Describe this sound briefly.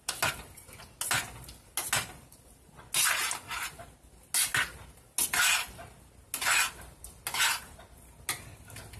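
Rotini pasta being stirred in a stainless steel saucepan: irregular scrapes and clinks of the utensil against the metal pot.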